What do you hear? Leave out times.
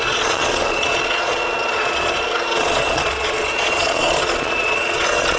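Electric hand mixer running steadily with a high motor whine, its beaters creaming butter and sugar in a stainless steel bowl.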